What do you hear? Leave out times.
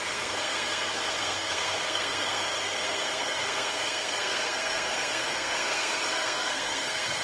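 Handheld electric heat gun running steadily: a constant blower hiss with a faint steady motor whine, heating a Kydex sheet until it softens for forming.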